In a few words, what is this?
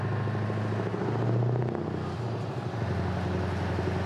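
truck engine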